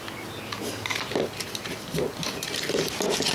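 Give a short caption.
Small workbench handling sounds as needle-nose pliers and fingers fit crimp spade connectors onto an angle grinder's switch wires: scattered light clicks and taps of metal and plastic.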